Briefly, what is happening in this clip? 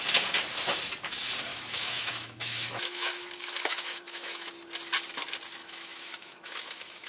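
Aerosol can of Krylon clear varnish hissing as it sprays in repeated bursts with short pauses between them.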